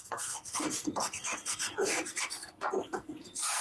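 Chalk writing on a chalkboard: a run of short, irregular scratchy strokes as a word is written, ending near the end in one longer stroke as the word is underlined.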